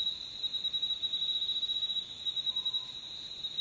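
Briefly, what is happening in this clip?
Night forest insects trilling: a steady high-pitched trill runs throughout.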